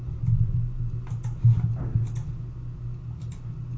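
Computer mouse clicking a few times, short sharp clicks, some in quick pairs, as points of a selection polygon are placed. A low steady hum runs underneath.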